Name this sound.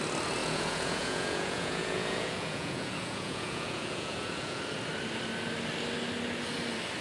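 bus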